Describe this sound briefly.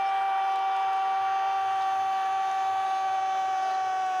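A Portuguese-speaking television commentator's goal call.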